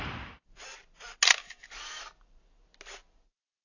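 Camera shutters clicking several times, the loudest about one and a half seconds in, over faint background noise. Crowd chatter at the start breaks off abruptly, and the sound cuts to silence about three and a half seconds in.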